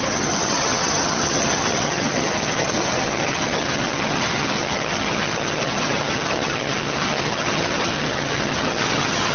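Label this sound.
waterfall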